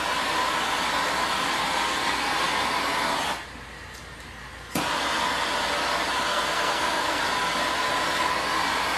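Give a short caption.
Heat gun blowing hot air with a steady fan whine as it shrinks window tint film.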